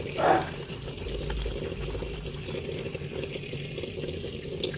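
Kitchen tap running a thin stream into a stainless steel sink while soapy hands rub and lather a bar of handmade cold-process soap under it. A brief louder sound stands out about half a second in.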